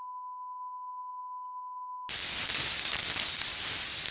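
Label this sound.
test tone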